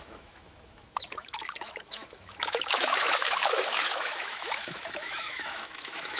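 A large trophy pike thrashing and splashing at the surface beside the boat while being played on a spinning rod. The splashing starts about two and a half seconds in, is loudest for the next second or so, then eases into lapping and sloshing water.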